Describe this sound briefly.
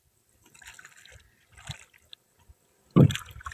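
Wooden rowboat being rowed with oars: water splashing and gurgling around the oar blades in short, irregular strokes.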